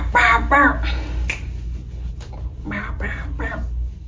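A woman's voice making short wordless sounds, one group at the start and another about three seconds in, with a few sharp clicks and a steady low hum underneath.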